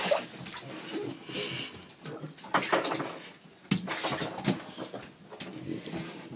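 A Chesapeake Bay Retriever splashing at the water in a filled bathtub, in irregular bursts of sloshing.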